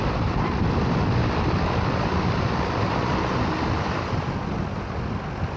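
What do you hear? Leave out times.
Single-engine light aircraft's piston engine running at idle with the propeller turning, mixed with wind buffeting the microphone.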